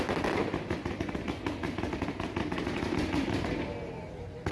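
Mascletà fireworks: long strings of firecrackers going off in rapid, dense bursts of bangs and crackle. About four and a half seconds in, a sudden louder and faster volley starts, like machine-gun fire.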